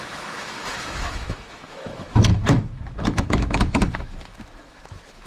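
A door being shut: a quick run of knocks and bangs lasting under two seconds, about halfway through, over light rain.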